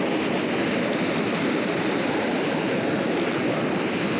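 Water rushing steadily over a small spillway.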